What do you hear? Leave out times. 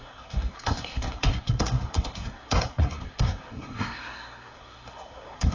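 Computer keyboard typing.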